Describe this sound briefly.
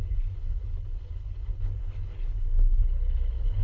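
Car driving along a road, heard through a GoPro mounted low on the outside: a steady, heavy low rumble of wind on the microphone and tyre noise.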